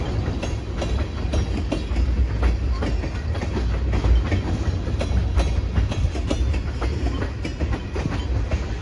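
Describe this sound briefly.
Freight train of tank cars rolling past at steady speed: a continuous low rumble with rapid clicks as the wheels cross rail joints.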